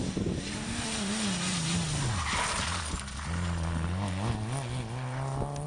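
Rally car engine: the pitch falls sharply about two and a half seconds in, then climbs again in steps as the car accelerates away from the bend, with tyres scrabbling on the dusty road surface.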